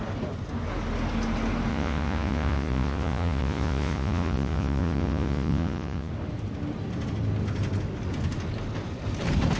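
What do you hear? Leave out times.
Inside a moving bus: steady engine and road noise, with a whine that climbs slowly in pitch several times.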